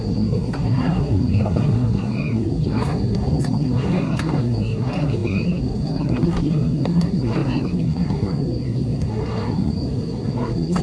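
Open-water ambience: a low, steady wash of wind and water noise, with faint bird chirps, a thin steady high whine, and scattered soft ticks and splashes.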